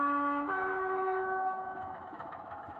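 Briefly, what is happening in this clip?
Model diesel locomotive's DCC sound decoder, playing a diesel engine running steadily through the model's small speaker.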